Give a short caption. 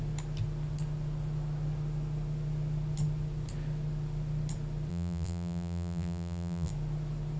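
Computer mouse clicking: about ten short, sharp clicks at uneven intervals, over a steady low electrical hum.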